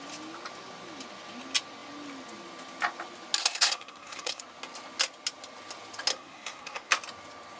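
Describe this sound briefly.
Irregular clicks and taps of a hand tool against the plastic fasteners of a radiator fan shroud as they are worked out one by one.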